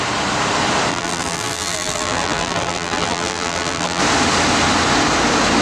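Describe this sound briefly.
A crane runs steadily as it hoists a worker's cage basket.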